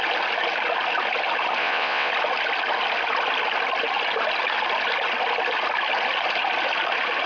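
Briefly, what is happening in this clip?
Small stream running over a low rock step into a shallow pool, its edges crusted with ice: a steady rush of splashing and trickling water.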